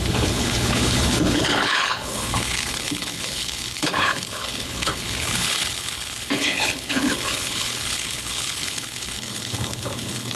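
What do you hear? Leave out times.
Chopped vegetables sizzling in a pan on a gas burner.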